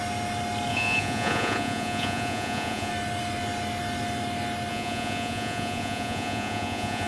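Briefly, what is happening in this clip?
A Windows system sound put through a 'G Major' effect chain: it starts suddenly.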